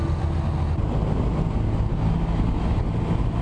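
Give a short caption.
Air-cooled BMW flat-twin motorcycle engine running steadily while riding, with wind rush on the microphone.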